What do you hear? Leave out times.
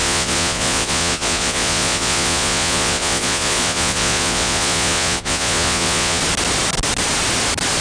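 Loud, steady static hiss like white noise, spread evenly from low to high pitch, with a few faint clicks. It is a recording fault rather than a sound at the scene: the audio has broken up into noise.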